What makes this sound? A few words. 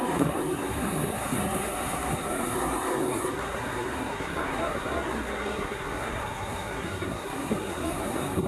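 jet airliner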